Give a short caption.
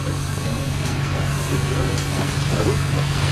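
A steady low machine hum under quiet, indistinct talking.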